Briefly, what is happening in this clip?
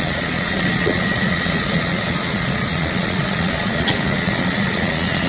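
DB class 23 steam locomotive 23 058 standing with steam up: a steady hiss of steam with a constant high whine over it.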